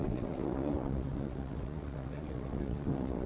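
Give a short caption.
Wind buffeting the microphone over a steady low outdoor rumble.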